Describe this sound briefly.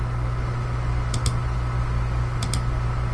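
Computer mouse and keyboard clicks.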